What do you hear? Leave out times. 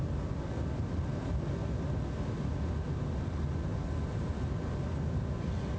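Steady, loud roar of a glassblowing studio's gas-fired furnaces and glory holes with their combustion blowers running, a deep even rumble with a faint steady hum above it.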